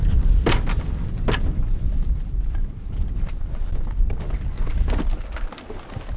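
Bulky gear bags being loaded and shoved into an enclosed cargo trailer, with two sharp knocks in the first second and a half and a few softer knocks later, over a steady low rumble.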